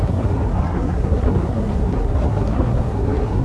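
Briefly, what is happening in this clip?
Wood log fire burning: a steady low rumble, wind-like, with faint, sparse crackles.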